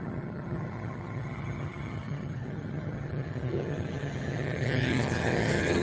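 A motor scooter riding past on the road, its engine and tyre noise building to the loudest point about five seconds in, over general street traffic.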